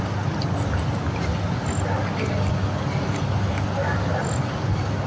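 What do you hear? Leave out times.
Cat chewing and licking meat from a plate, faint wet smacks and clicks scattered through, over a low steady rumble.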